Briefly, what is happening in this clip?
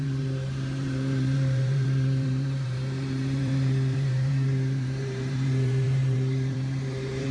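Twin Pratt & Whitney PT6A turboprops of a Beechcraft King Air 200, heard inside the cabin next to the propeller, running at takeoff and climb power.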